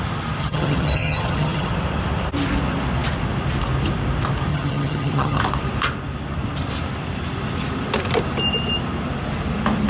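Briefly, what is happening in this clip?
Footsteps and scattered knocks beside an idling Ram 3500 Cummins straight-six turbodiesel.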